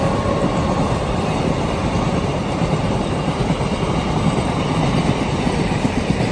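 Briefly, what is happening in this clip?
Container freight train behind a WAG-12 electric locomotive rolling past: a steady noise of wagon wheels on the rails.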